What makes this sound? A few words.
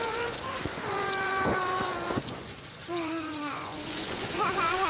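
shower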